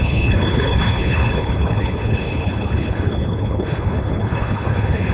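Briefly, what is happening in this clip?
A CSX freight train of lidded gondola cars rolling across a railroad bridge: a steady rumble of wheels on rail with thin, high wheel squeal that comes and goes throughout.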